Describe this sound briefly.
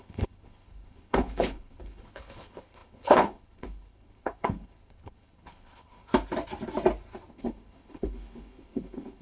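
Cardboard boxes handled on a wooden table: a lid lifted off, boxes stacked and set down with scattered knocks and scrapes, and rustling of packaging.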